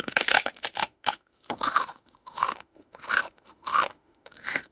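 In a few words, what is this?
cracker chewing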